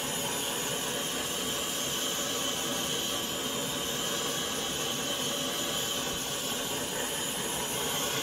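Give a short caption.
Handheld torch hissing steadily as it is passed over a wet acrylic pour, heating the paint to bring silicone cells up to the surface.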